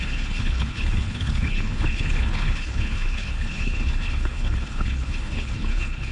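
Can-Am Spyder ST Limited three-wheeled motorcycle riding at road speed: engine running steadily under tyre and road noise, with heavy, uneven wind rumble on the microphone.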